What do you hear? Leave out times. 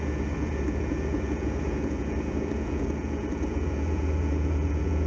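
Triumph Tiger Explorer XRx motorcycle engine running as the bike rides along.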